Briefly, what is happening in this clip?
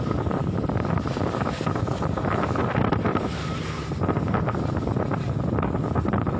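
Fast boat running at speed: steady engine noise mixed with water rushing along the hull, and wind buffeting the microphone.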